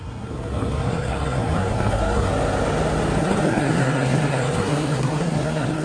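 Semi-truck's diesel engine running as the truck rolls past, growing louder about half a second in and easing off near the end.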